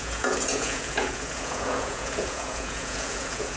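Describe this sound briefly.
Sliced okra, garlic and spices frying in mustard oil in a metal karahi, a steady sizzle, while a metal spatula stirs and scrapes through them, with a few louder scrapes against the pan.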